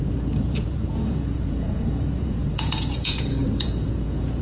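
A metal spoon clinking against the inside of a glass jar as sweet pickle relish is scooped out, a quick cluster of sharp clinks about three seconds in.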